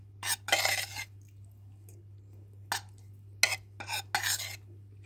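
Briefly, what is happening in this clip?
Cutlery scraping and clinking against a plate while eating, in short irregular strokes.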